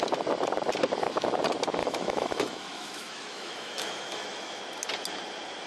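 Plastic interior trim of a car's centre armrest rattling and clattering under a hand for about two and a half seconds, ending in a sharp click. Then a quieter steady cabin hum with a faint high whine and a few light ticks.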